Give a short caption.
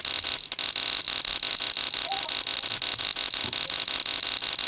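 Rapid, evenly spaced clicking of the SSCNC simulator's handwheel being turned step by step to jog the Y axis toward the workpiece, over a steady hiss.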